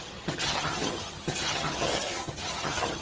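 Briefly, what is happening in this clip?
Automatic wire-mesh resistance welding machine running at speed.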